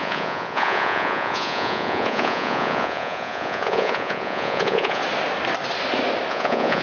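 Skateboard wheels rolling on a concrete floor and a wooden quarter pipe, with several sharp board clacks and knocks; the loudest knock comes about two seconds in.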